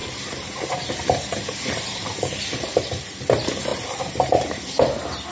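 Whole pequi fruits frying in oil with onion and spices in a metal pot, a steady sizzle, while a wooden spoon stirs them and knocks against the pot several times at irregular moments, the loudest knock near the end.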